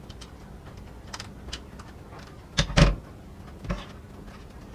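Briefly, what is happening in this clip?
Small clicks and taps of a Daikin air-conditioner remote's plastic casing and a small screwdriver as the remote is screwed back together.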